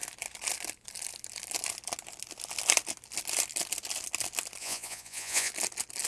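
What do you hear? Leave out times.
Clear plastic bag packed with small bags of diamond painting drills crinkling as hands work it open, many quick irregular crackles throughout.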